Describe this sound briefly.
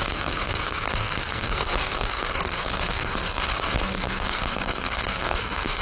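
Shielded metal arc (stick) welding with a 1/8-inch 7018 electrode at about 125 amps: the arc crackles steadily while the hot pass is laid over the 6010 root of a beveled plate joint.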